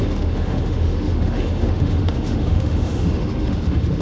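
Cabin noise of a Tata Punch driving on a wet road: a steady low rumble of engine and tyre noise, with hiss from the tyres on the wet surface.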